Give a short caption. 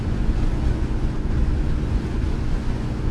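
Heavy wind buffeting on the microphone of a motorcycle riding in high winds, a dense steady rumble, with the steady hum of the Honda VFR's V4 engine faintly underneath.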